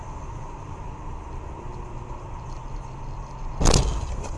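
Steady road and engine rumble inside a moving car, picked up by a dashcam, with one loud sudden bang about four seconds in, followed by a couple of smaller knocks.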